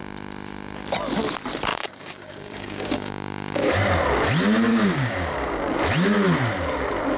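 Twin electric motors of a Twinstar 2 model plane, heard from its onboard camera. The motors whine up and back down twice from about halfway in, then climb to a steady higher pitch at the end as the plane takes off. Before that there is a steady electrical hum and a short burst of crackling clicks.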